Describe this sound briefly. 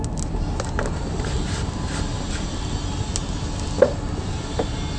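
A few light clicks and clinks.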